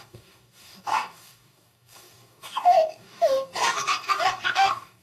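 Baby laughing: a short squeal about a second in, then a long run of rapid belly laughs from about three seconds on.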